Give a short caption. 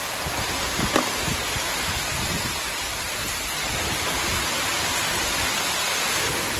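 Steady hiss of falling rain.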